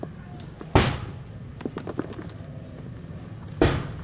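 Hands mixing a dry potting mix of black soil and rice hulls in a plastic tub: light rustling and scraping with small clicks, and two louder swishes, about a second in and just before the end.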